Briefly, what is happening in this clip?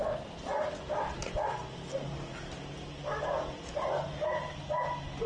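Several dogs barking and yipping in short, rapid calls that overlap and go on almost without a break.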